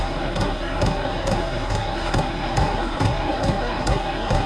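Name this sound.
fuel pump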